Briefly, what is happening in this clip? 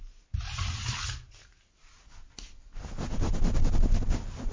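Sticky lint roller rolled and pressed against a foam-covered microphone.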